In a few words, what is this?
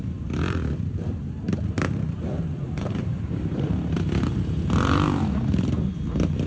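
motorcycles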